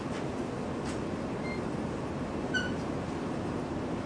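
Dry-erase marker writing on a whiteboard, with faint stroke sounds and one short, high squeak near the end, over steady room hiss.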